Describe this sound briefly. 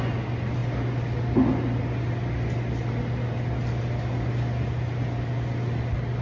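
Steady low mechanical hum of room ventilation.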